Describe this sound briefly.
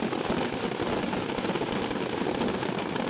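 Aerial firework shells in a finale barrage: a few separate bursts.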